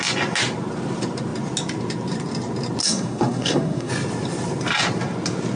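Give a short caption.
.22 Short cartridges being pressed one by one into a JC Higgins Model 46 rifle's detachable box magazine with a small screwdriver bit.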